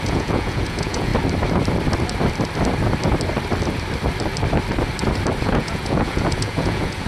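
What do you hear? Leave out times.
Wind rushing over the microphone and road noise while riding a bicycle, with scattered clicks and rattles throughout.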